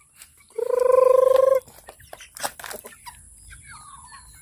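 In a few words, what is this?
human voice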